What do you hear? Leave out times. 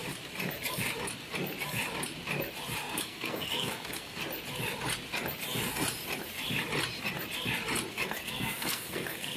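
Paper cup forming machine test-running at about 68 cups a minute: a steady, dense clatter of rapid mechanical clicks from its indexing turret and moulds.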